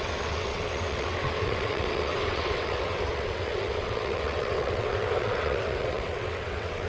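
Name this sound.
jet engine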